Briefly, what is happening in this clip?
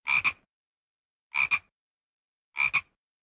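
A string of separate animal-call clips with short silences between them: high steady trilling, sliding squeals, a pitched cry.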